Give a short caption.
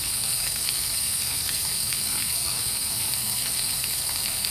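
Outdoor woodland ambience dominated by a steady, high-pitched chorus of insects buzzing, with fine ticking and a low rumble underneath.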